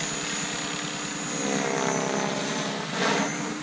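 Electric RC helicopter (Diabolo 550, X-Nova 4020 brushless motor, 557 mm main and 85 mm tail blades) in flight overhead: the steady whine of its spinning rotors and motor, with a high thin tone that fades out about halfway through. A brief louder rush comes about three seconds in.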